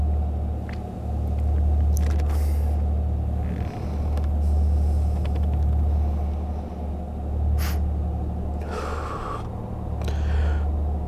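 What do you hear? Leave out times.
A man crying quietly to himself, with a handful of short, sharp breaths, over the steady low drone of a moving car heard from inside the cabin.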